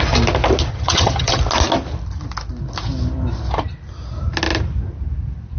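Close handling noise: a run of short clicks and crinkles, loudest about a second or two in, then a few quieter ticks.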